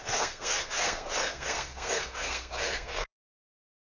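Flat paintbrush scrubbing gloss varnish back and forth across a stretched canvas, a quick even rhythm of scratchy strokes about four to five a second. The sound cuts off suddenly near the end.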